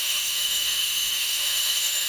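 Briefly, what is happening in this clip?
Electric angle grinder cutting and shaping a stone statue, running with a steady high whine.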